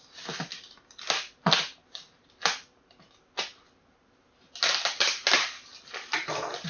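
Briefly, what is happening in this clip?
A cardboard parcel being opened and its contents unwrapped by hand: irregular bursts of crinkling, rustling and tearing plastic film and cardboard.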